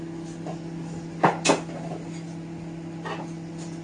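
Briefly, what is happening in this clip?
A steady electric hum with a few short sharp knocks and clicks over it.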